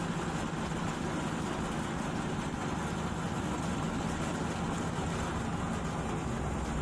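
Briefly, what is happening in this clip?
Homemade steam turbine running under steam and belt-driving a 100-watt 12-volt car radiator fan motor used as a DC generator: a steady rush of steam over a low hum from the spinning machinery.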